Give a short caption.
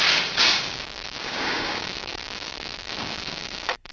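Steady hiss of an empty room.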